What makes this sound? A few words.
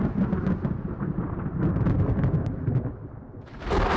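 thunder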